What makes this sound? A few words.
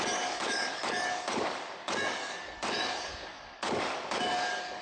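pistol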